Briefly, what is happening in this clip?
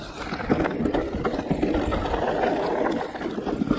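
Riding noise of a Giant Reign E+ e-mountain bike on a dirt trail: wind rushing over the microphone and tyres rolling, with a few low thumps from bumps.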